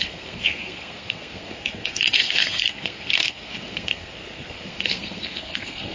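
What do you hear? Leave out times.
Double-sided tape being pulled off its roll and pressed around a tomahawk's plastic handle, the white backing paper crinkling.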